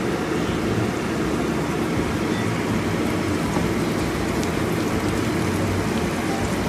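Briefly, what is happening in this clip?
Chopped garlic, green chilli and onion frying in oil in a pan: a steady sizzle.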